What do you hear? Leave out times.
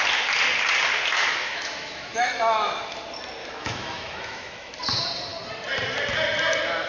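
Basketball bouncing on a hardwood gym floor amid spectators' voices echoing in the gym.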